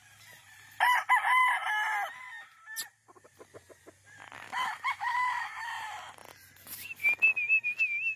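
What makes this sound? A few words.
rooster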